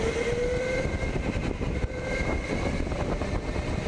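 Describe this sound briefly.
Electric go-kart motor whining.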